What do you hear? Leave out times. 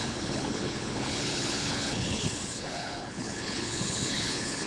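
GWR steam tank locomotive working slowly.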